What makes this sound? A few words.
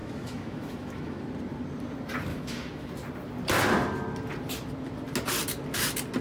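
washing machine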